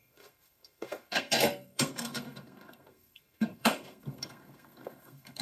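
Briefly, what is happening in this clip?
Metal clanks, knocks and rattles as a part is set in a lathe chuck and the jaws are tightened with a chuck key.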